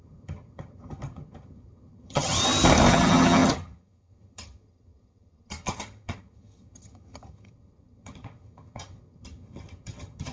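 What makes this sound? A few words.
cordless drill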